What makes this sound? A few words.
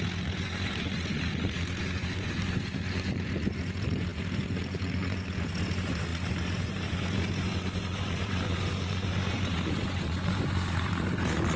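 tractor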